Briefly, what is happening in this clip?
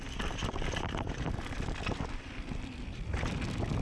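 Downhill mountain bike rolling fast over a dirt and gravel trail: a continuous rush of wind on the microphone mixed with tyre noise and frequent knocks and rattles from the bike over bumps.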